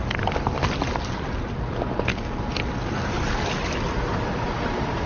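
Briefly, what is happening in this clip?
Shallow river running over a rocky bank, a steady rush of water with wind buffeting the microphone.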